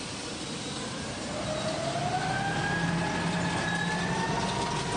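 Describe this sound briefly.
Diesel-hauled passenger train rolling slowly past and coming to a stop, with a steady low engine hum and rail noise.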